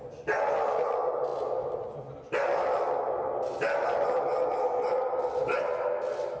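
A dog barking loudly in a run of outbursts. Each starts suddenly and runs on for a second or two, with a new one every one to two seconds.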